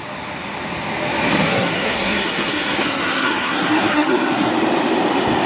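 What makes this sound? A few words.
freight train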